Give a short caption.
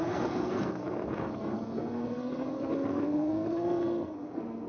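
BMW M3 straight-six engines revving up and down again and again at a drag strip start line.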